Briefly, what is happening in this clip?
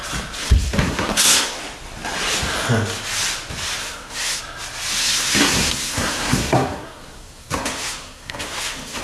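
Hand applicator pad rubbing water-based seal coat across a sanded wood floor in strokes that swell and fade, with scattered clicks and knocks.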